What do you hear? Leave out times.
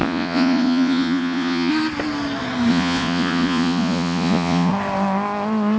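Rally car engines revving hard and shifting through the gears as several cars pass one after another, the engine pitch climbing, dropping at each shift and holding high through the bends.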